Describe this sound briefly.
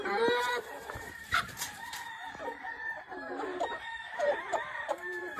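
Flock of chickens, hens and a rooster, calling over one another.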